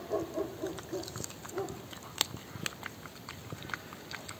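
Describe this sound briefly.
A dog growling in short, repeated bursts, interrupted by a few sharp clicks, while it stands over its raw beef brisket bone with teeth bared, guarding its food.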